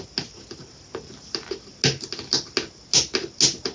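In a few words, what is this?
plastic wrap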